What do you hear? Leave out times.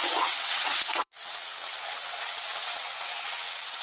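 Shredded cabbage and beef sizzling in hot oil in a nonstick pan while being stirred and tossed with silicone-tipped tongs and a spatula, a steady sizzle with frequent short scraping and tapping strokes.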